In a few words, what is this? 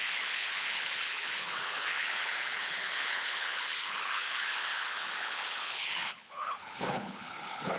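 steam locomotive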